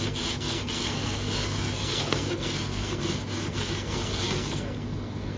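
The scouring side of a damp sponge scrubbed hard back and forth over plastic wicker painted with enamel tile paint, a rough rubbing scrape of quick strokes that stops about four and a half seconds in. It is a scrub test of how well the paint holds.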